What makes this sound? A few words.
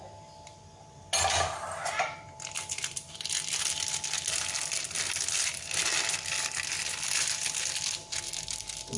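plastic bag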